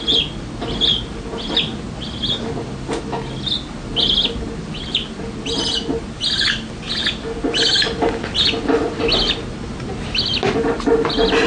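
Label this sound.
budgie chick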